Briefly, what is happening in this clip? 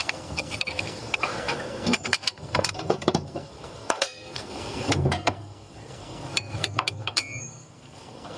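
Irregular metallic clinks and knocks of steel parts being handled and fitted: the bolts, coil springs and nuts of a Bush Hog 3008 rotary mower's slip clutch are put on against the clutch plates.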